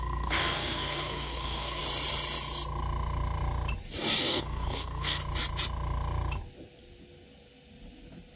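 Paint being sprayed onto a miniature: a long hiss of spray, then a shorter one and a rapid string of quick short bursts, over the steady hum and thin whine of a motor that cut off about two-thirds of the way through.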